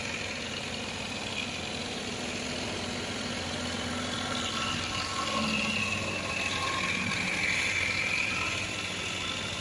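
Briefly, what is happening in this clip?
Wood round-rod making machine running, its rotary cutter shaving a wooden pole into a round rod as the feed rollers push it through: a steady machine noise with a whine that wavers up and down as the cut varies.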